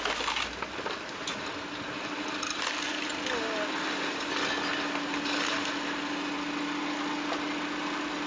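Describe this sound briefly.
Motor-driven cone wood splitter running steadily.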